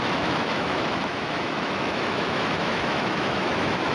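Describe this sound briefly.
Whitewater rapids on a river, rushing loudly and steadily over rocks.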